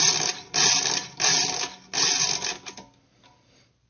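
1958 DIMM pinwheel mechanical calculator being cranked for repeated addition: about four full turns of the hand crank in quick succession, each a loud clatter of gears and ratchets. The cranking stops about two and a half seconds in.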